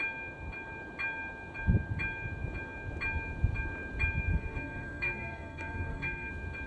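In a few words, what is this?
crossing bell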